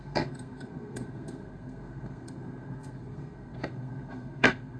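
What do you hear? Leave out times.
Small plastic paint jars and a thin stick being handled on a tabletop: a few sharp, scattered clicks and taps.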